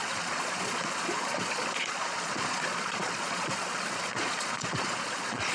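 Steady rushing of a nearby stream, with irregular clicks and taps of trekking-pole tips and boots on a stony path that grow louder as the walker comes closer. About five and a half seconds in, the rushing water suddenly gets louder.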